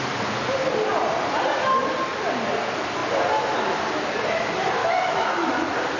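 Indoor swimming pool: many children's and adults' voices chattering over one another without a break, mixed with water splashing and sloshing around the swimmers.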